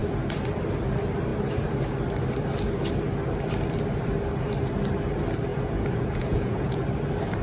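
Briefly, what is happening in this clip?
Shrimp shells being peeled by hand.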